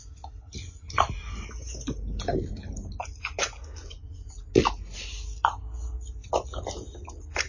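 A French bulldog chewing a raw carrot: crisp, irregular crunches and wet mouth sounds, one of the loudest about four and a half seconds in.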